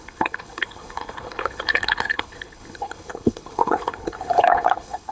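River water heard with the microphone under the surface in a shallow, stony stream: muffled gurgling with many irregular small clicks and crackles, and a louder bubbling gurgle about four and a half seconds in.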